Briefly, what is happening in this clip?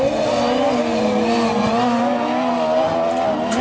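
Autograss race cars' engines running hard around a dirt track, their pitch rising and falling with the throttle as the cars race past.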